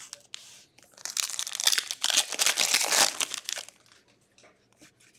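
Wrapper of a 2022-23 Upper Deck Credentials hockey card pack being torn open and crinkled: a dense crackle lasting about three seconds, followed by a few faint clicks as the cards are handled.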